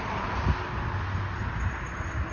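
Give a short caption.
School bus engine running and tyres on the road as the bus drives closer.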